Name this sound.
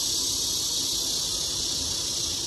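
insects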